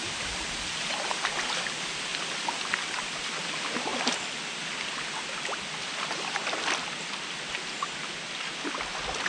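Kayak paddling on calm water: the blades of a Braca VII Max double-bladed paddle dip and pull through the water in alternating strokes, with small splashes and drips off the blades over a steady wash of water along the sea kayak's hull.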